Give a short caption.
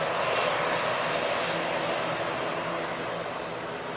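Airbus A320's jet engines running at taxi power as the airliner rolls past, a steady rushing hiss that swells and fades several times.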